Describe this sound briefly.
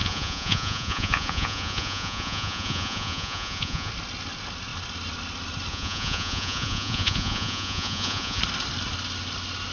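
Yamaha Ténéré 700's parallel-twin engine running at a steady low speed on a loose gravel track, under a continuous hiss of tyre and wind noise, with scattered sharp clicks and rattles.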